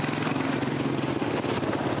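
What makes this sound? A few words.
motorcycle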